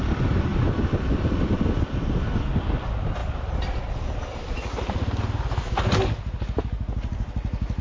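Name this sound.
motorcycle engine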